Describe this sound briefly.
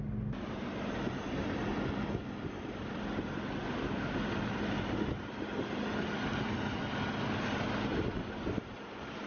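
Semi-truck running in a snowstorm, heard as a broad steady rush of engine noise.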